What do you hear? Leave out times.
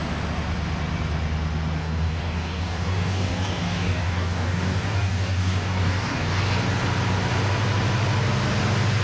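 MARC commuter train moving through a station and pulling away under diesel-locomotive power: a steady low engine drone, heaviest as the locomotive goes by mid-way, with a faint high whine that slowly rises in pitch.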